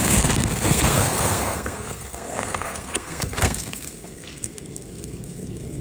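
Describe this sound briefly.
A hand sweeping wet snow and sleet off a Dyneema tarp.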